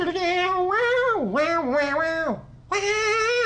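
A man imitating a saxophone with his voice: high, wavering held notes that slide between pitches, in three phrases with a short break about two and a half seconds in.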